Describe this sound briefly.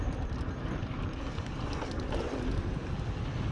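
Wind buffeting the action-camera microphone over the rumble of a 2021 Giant Trance X mountain bike's knobby tyres rolling on a dirt trail, with small rattles and clicks from the bike.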